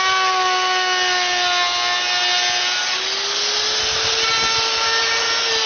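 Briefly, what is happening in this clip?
Trim router running with a round-over bit, cutting along the edge of a glued wooden piece.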